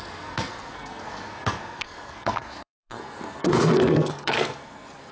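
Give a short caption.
Basketball bouncing on a paved driveway.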